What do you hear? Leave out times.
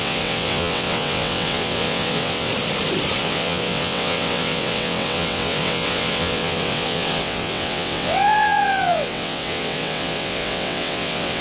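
Waterfall rushing steadily into a rocky plunge pool.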